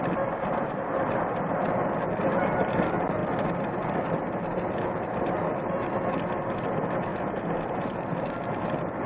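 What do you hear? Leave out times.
Steady road noise inside a vehicle driving at highway speed: a constant drone of engine and tyres with a faint steady hum running through it.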